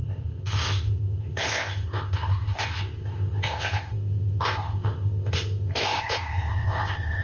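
Ceramic plates and metal spoons clinking and clattering as plates are set out and food is spooned from metal pots, over a steady low hum. Near the end a rooster starts to crow.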